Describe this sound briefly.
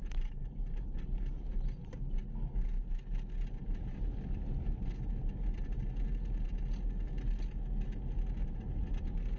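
A motor vehicle's engine and road noise heard from inside the moving vehicle: a steady low rumble, with small knocks and rattles from the ride.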